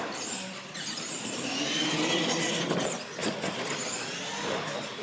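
R/C monster trucks' motors and drivetrains whining, the pitch rising and falling with the throttle. About three seconds in there is a clatter as a truck lands off a ramp jump.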